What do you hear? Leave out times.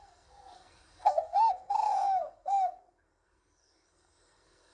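Spotted dove cooing.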